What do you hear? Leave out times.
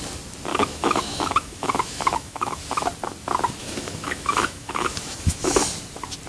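Guinea pig making soft contented sounds while being stroked.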